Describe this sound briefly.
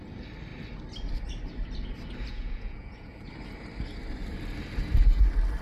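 40-horsepower Mercury outboard running at low speed on an aluminium dinghy, with small birds chirping faintly now and then.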